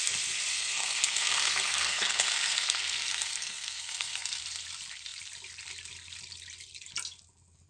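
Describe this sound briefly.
Water poured in a stream into a hot frying pan.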